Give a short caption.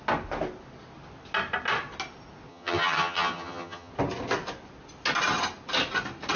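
Metal kitchen utensils (stainless measuring cups, a whisk) clinking and clattering as they are gathered up from a stainless-steel countertop: a run of irregular knocks.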